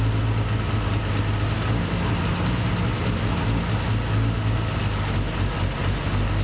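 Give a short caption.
Triumph TR6 straight-six engine idling steadily, with the open intakes of its twin Zenith Stromberg carburettors hissing. An airflow meter is held to a carburettor mouth to check that both carburettors draw evenly at the newly lowered idle.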